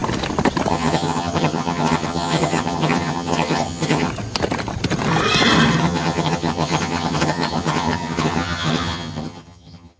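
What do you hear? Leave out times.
A herd of horses galloping and trotting on grass, many hoofbeats overlapping.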